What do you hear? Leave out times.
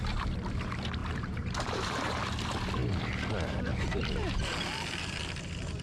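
A hooked salmon splashing at the water's surface as it is drawn in and scooped into a landing net, with water sloshing.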